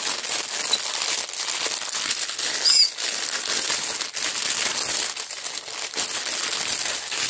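Plastic packaging of a diamond painting kit crinkling continuously as it is handled and opened, with a brief high chirp about two and a half seconds in.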